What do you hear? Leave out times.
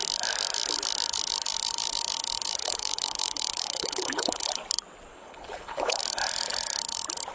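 Click-and-pawl drag of a Redington Zero fly reel buzzing while a hooked lampam is played.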